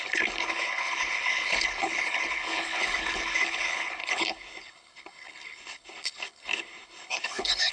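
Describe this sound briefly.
Mountain bike ridden over a rough, wet track, heard from a camera mounted on the bike: a steady rolling noise with frequent sharp rattles and knocks as it goes over bumps.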